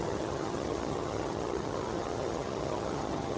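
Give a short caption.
Water treatment plant machinery running: a loud, steady rushing noise with a hum of several steady tones underneath.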